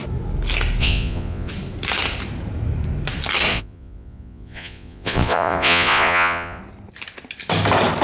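Knocks and scrapes as a bar clamp holding glued wood blocks is handled on a wooden workbench, the loudest a sharp knock about three seconds in. In the second half a cloth rubs across the bench top, wiping away spilled glue.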